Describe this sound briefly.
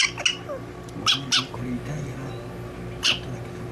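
Prairie dog giving short, sharp squeaks again and again while restrained, often two or three in quick succession.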